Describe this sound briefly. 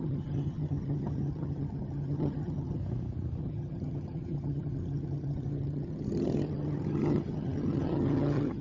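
Motorcycle engine running under way, its pitch rising and falling with the throttle.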